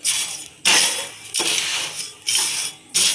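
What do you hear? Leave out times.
Perforated steel ladle stirring black chickpeas through hot salt in a steel kadai.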